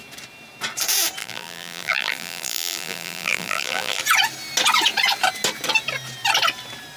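Two short bursts of MIG welding arc hiss and crackle, about a third of a second each, as tack welds are laid on the steel frame, with a sharp click later and gliding squeaky tones in between.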